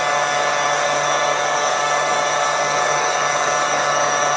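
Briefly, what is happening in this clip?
Hot-air heat gun running steadily, a constant fan whine over a hiss with no change in speed, heating the painted face of a gypsum board.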